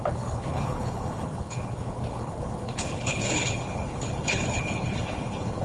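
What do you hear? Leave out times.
Steel tubing of a greenhouse truss frame clinking and clanking as it is handled and fitted overhead.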